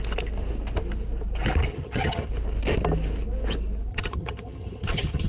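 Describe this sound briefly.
Irregular knocks and clicks of an airsoft player's footsteps and gear while moving, over a steady low rumble.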